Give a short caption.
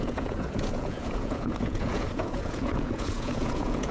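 Mountain bike riding down a dirt trail: steady tyre and rolling noise with a dense rattle of small clicks and knocks from the bike over the ground.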